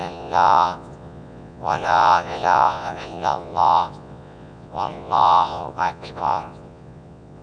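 A man whispering the Arabic tasbihat of prayer, 'Subhanallah walhamdulillah wa la ilaha illallah wallahu akbar', in three quiet runs with short pauses between them.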